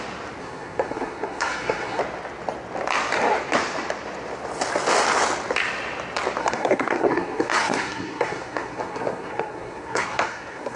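Inline hockey play on a sport-court floor: scattered sharp clacks and knocks of sticks, puck and goalie pads, with skate wheels rolling and a longer scraping slide about five seconds in.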